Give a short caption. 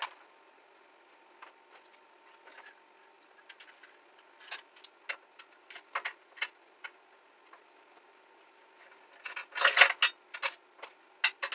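Hands taking apart a moped's rear bodywork. Scattered clicks, clinks and rattles of small metal parts and plastic panels are heard.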